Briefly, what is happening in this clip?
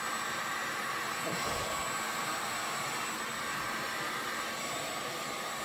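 Handheld hot-air blower running steadily over wet epoxy resin: an even rush of air with a faint constant whine.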